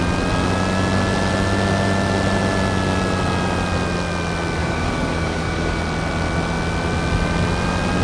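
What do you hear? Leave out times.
The electric motor and propeller of an FPV model aircraft in flight.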